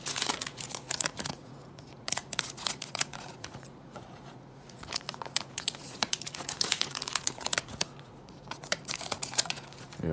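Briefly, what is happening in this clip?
Scissors snipping through foil trading-card pack wrappers, the wrappers crinkling as they are handled. The snipping and crinkling come in bursts that start and stop, over a faint steady low hum.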